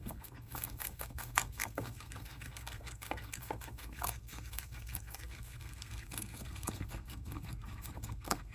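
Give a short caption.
Two guinea pigs chewing celery stalks and leaves: a fast, irregular run of small crisp crunches and tearing, with a few louder crunches now and then.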